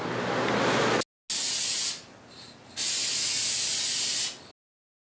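Aerosol spray-paint can spraying in three bursts of hiss: one that stops about a second in, a short one right after, and a longer one that cuts off suddenly near the end.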